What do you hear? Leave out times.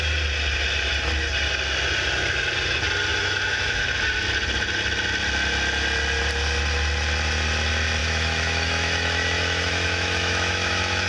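The 1200cc air-cooled Volkswagen flat-four of a Formula Vee race car running hard, its pitch climbing steadily as the car accelerates.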